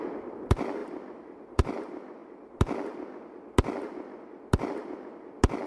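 Glock 43X 9mm pistol fired six times at a steady pace of about one shot a second, each report trailed by a fading echo.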